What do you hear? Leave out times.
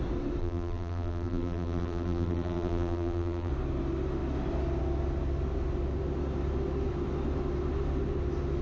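Large farm tractor's diesel engine running steadily under load while pulling a grain cart, heard close up from the hood, a constant low drone with a steady hum over it.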